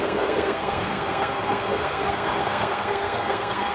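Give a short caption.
Motorcycle riding along an open road: engine running under steady rushing wind and road noise.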